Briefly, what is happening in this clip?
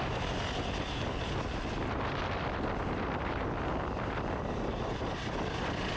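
Steady, loud wind noise buffeting the microphone.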